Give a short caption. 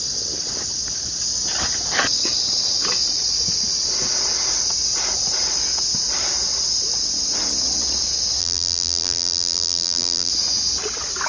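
A steady, high-pitched insect chorus, with scattered rustles and light taps from hands sorting crickets in a woven bamboo basket.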